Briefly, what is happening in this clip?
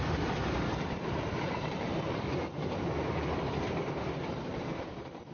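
A passenger train hauled by a diesel locomotive passing close at speed.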